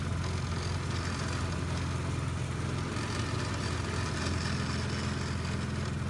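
Small engine of an antique-style ride car running steadily as the car drives along its track, a steady low hum.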